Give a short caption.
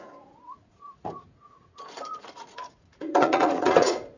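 Metal clinking and clattering as tools and a metal motorcycle fuel tank are handled on a workbench.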